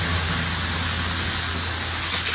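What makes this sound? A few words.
garden hose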